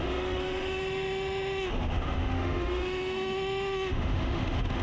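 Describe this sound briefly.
Engine of a 250 cc production racing motorcycle running hard at high revs under a helmet-cam microphone, loud, with wind rush.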